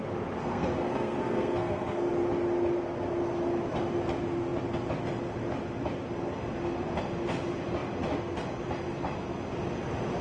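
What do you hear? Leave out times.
Electric passenger train rolling slowly past on the tracks: a steady rumble of wheels on rail with a constant hum.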